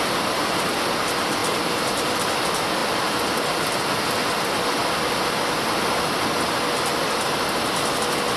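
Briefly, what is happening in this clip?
Steady cabin noise of an Airbus A319 airliner: an even rush of air and engine noise with a thin steady tone running through it.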